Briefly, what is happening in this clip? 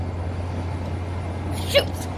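A steady low hum of outdoor background noise.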